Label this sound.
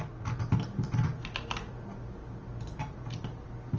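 computer keyboard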